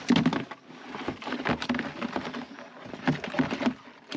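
Irregular clatter and knocking of hard-shelled mud crabs being handled and sorted from a crab pot.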